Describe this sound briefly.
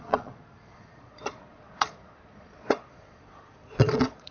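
A metal lifting handle and an approximately 80-pound Fibrelite FL90 composite manhole cover knocking and clicking as the cover is levered up and out of its frame in a few pulls. About ten short sharp knocks come at irregular intervals.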